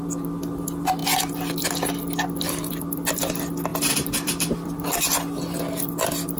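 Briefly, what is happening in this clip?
A metal spoon scooping thick pumpkin puree into a glass bowl.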